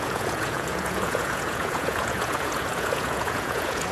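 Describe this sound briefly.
Shallow floodwater streaming and rippling close to the microphone, a steady rush of running water.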